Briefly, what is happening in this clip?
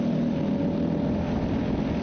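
A Briggs & Stratton LO206 kart engine, a 206 cc single-cylinder four-stroke, running hard and close up as the cadet wing kart laps a dirt oval. Its note stays nearly steady, with slight rises and dips in pitch through the lap.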